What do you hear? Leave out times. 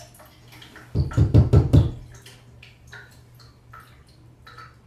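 Water draining and dripping from an open shower arm just after the valve is shut off: a fading trickle.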